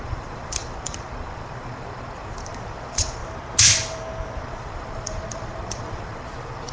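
Miniature toy pistol firing once with a sharp crack a little under halfway through, with light clicks before and after it.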